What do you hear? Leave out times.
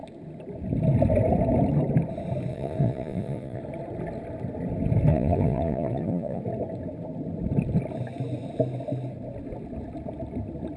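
Scuba diver's exhaled bubbles from the regulator, heard underwater as gurgling bursts.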